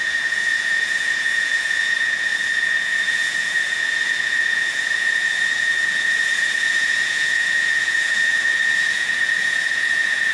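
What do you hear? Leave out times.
F-16 Fighting Falcon jet engines running at taxi power, a steady high whine.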